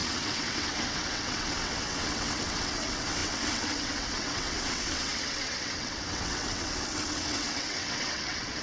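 Steady rain on a wet city street, with a black taxi and then a van passing close by, their tyres hissing on the wet road so that the noise swells gently as each one goes by.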